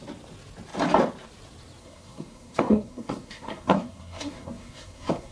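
Several short knocks and clatters, about six or seven in a few seconds, the loudest near the middle: objects being handled and set down in a small room.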